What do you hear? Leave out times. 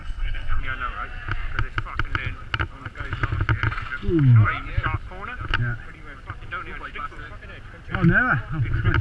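Indistinct chatter of a group of mountain bikers talking among themselves, with a few louder calls.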